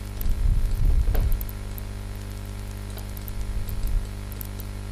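Scattered faint clicks of a computer mouse and keyboard over a steady low electrical hum. Low, muffled bumps come in the first second or so and again around four seconds in.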